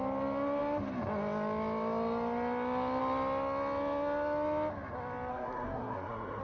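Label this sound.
motorcycle exhaust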